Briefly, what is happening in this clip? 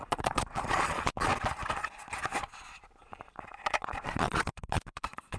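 Handling noise of a small action camera: fingers and hands rubbing, scraping and knocking directly on the camera body near its microphone, a loud, irregular scratching with many sharp clicks.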